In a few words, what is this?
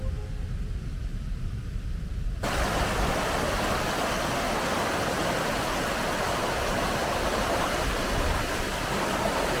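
waterfall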